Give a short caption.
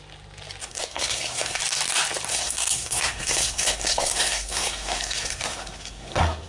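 Packaging crinkling and rustling as it is handled during unboxing.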